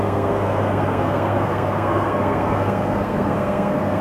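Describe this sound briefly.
Stacker-reclaimer machinery running: a steady low hum with higher steady whining tones from its motors and gearing.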